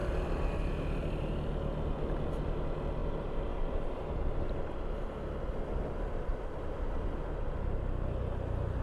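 A 2015 Honda PCX150 scooter's single-cylinder engine running steadily at low riding speed, with a steady rushing noise over it.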